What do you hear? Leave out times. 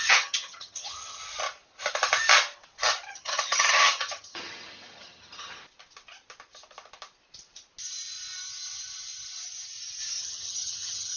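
DeWalt cordless driver driving screws in a run of short bursts.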